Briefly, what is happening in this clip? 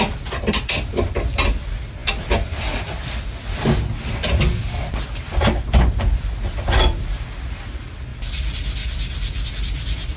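Metal clinks and knocks as a rusty bicycle saddle clamp is taken apart by hand.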